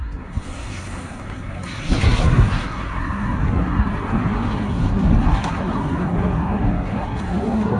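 Wind rumbling on the microphone and handling noise, with water splashing as a hooked fish thrashes at the surface near the bank. The loudest burst comes about two seconds in.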